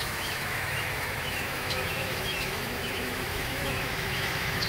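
Steady hum of honeybees around an open hive.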